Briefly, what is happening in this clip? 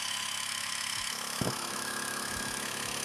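Xiaomi Mi Portable Electric Air Compressor running unloaded, its motor and pump making a steady, loud drone with a constant pitched hum while air blows freely from the open hose.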